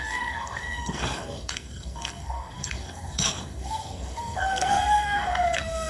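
A rooster crowing twice, one call near the start and a longer one from about four and a half seconds in that drops in pitch at its end. There is a sharp clink of a spoon against a plate about three and a half seconds in.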